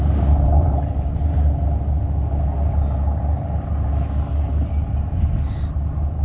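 Steady low rumble of open-air ambience.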